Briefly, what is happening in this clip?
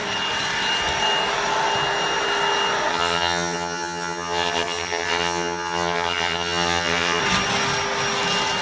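Vax SlimVac 22.2 V cordless stick vacuum switched on.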